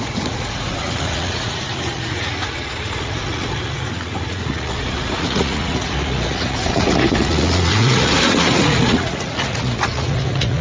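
Jeep Wrangler engine running as it crawls over rock ledges, revving up briefly about two-thirds of the way through, with knocks and scrapes of the tyres on rock during the rev.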